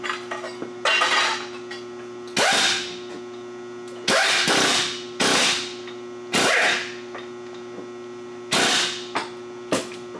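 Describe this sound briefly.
Hammer blows on metal: about twenty sharp, irregularly spaced strikes, some in quick runs of two or three, each with a short ringing tail. A steady electrical mains hum runs underneath.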